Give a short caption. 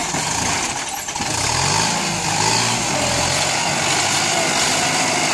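Kubota tractor diesel engine working under load, its pitch rising and falling as it pulls a disc harrow through soil.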